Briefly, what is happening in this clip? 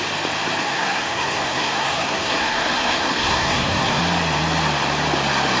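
UAZ-452 van's engine labouring as it drives through a flooded, muddy forest track, growing louder as it approaches.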